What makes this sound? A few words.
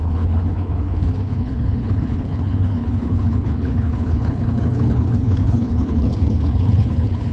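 race car engine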